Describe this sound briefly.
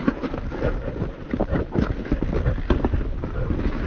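Mondraker electric mountain bike riding down a snow-covered trail: tyres crunching and rolling through the snow, and the bike rattling over bumps. A steady rush of noise dotted with frequent short knocks, with some wind on the microphone.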